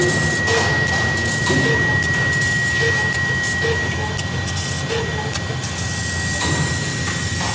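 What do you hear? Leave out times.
CNC laser cutting machine working on steel sheet.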